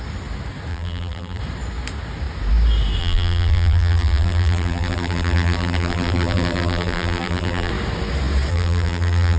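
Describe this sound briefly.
Street traffic: a low rumble of passing vehicles.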